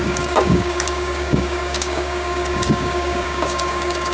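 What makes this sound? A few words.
parts handling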